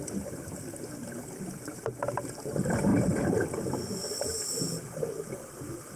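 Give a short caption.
Scuba diver breathing through a regulator underwater.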